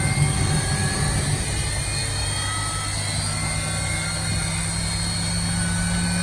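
Steady low electrical hum with a few faint high whines, from a Cessna 172P's electrical and avionics system just powered up with the battery and avionics masters on.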